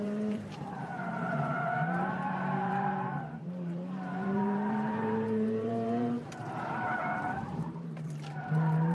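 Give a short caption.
Car engine revving hard through an autocross run.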